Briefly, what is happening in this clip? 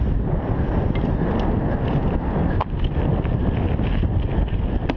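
Wind rushing over a chest-mounted action camera's microphone, mixed with the tyre noise of a downhill mountain bike rolling fast on asphalt.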